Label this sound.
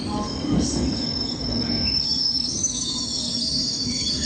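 train wheels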